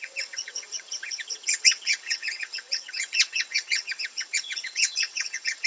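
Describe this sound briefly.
Great spotted woodpecker nestlings begging from the nest hole.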